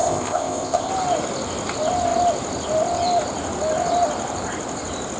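Steady high-pitched insect drone of crickets or cicadas, with a bird giving a run of about six short, hoot-like notes that stop about four seconds in.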